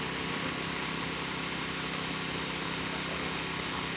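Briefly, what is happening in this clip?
A steady motor or engine hum that does not change.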